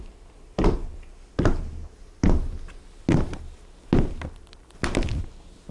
Sound effects > Human sounds and actions
Work boots on wood floor
Walking away from and towards the mic wearing heavy steel-toes workboots on a wooden floor. Recorded with a Zoom F3 Field Recorder.
walking, floor, workboots, boots, wood, steps, footsteps